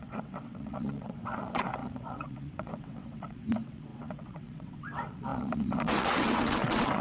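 Wire cable of a catch pole clicking and knocking at the pole-mounted camera while a caught black Labrador struggles in the loop. About six seconds in there is a loud, rough noise lasting about a second as the dog's head comes right up against the camera.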